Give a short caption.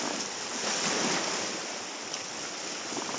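River water rushing over rocks around a raft in a shallow rapid.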